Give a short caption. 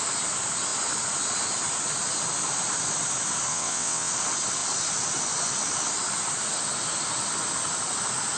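Steady outdoor ambience: a continuous high-pitched hiss over a low, even rushing noise.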